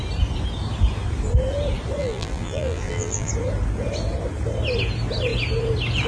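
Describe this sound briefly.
Woodland birds calling: a low cooing call repeated several times, with high chirps from small birds over it, above a faint low rumble.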